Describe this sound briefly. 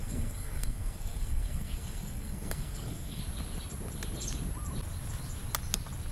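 Green chili pods being snapped off a chili bush by hand: scattered sharp little clicks. Under them run a steady high-pitched whine and a low rumble, with a couple of faint bird chirps.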